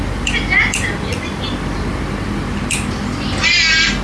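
A short, high-pitched, meow-like call about three and a half seconds in, with a briefer gliding call near the start. Faint clicks of small plastic toy parts being handled.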